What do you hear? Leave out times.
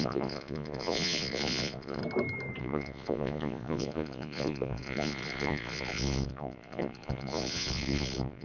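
Spinning reel being cranked in while a hooked fish is played, its gears whirring and clicking in repeated spells of winding.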